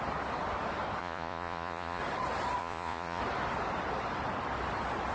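Steady roar of distant road traffic, an even wash of noise with no single vehicle standing out.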